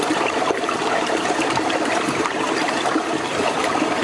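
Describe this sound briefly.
Water running and trickling steadily.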